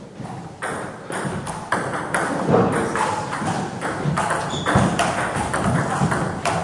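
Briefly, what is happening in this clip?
Table tennis rally.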